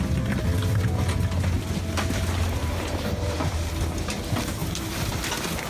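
Airliner cabin during boarding: a steady low hum with scattered clicks and knocks from passengers and luggage moving along the aisle.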